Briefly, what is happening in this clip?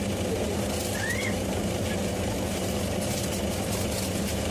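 Steady low mechanical hum, as of a motor running.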